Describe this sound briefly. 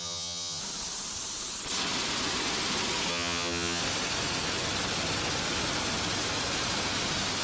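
Vibrating sieve machine grading chopped nuts, running steadily.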